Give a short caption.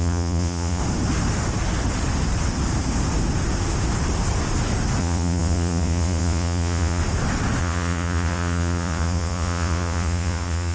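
Steady, loud rush of airflow over a microphone mounted on the wing of a Duo Discus glider in flight, heaviest in the low end.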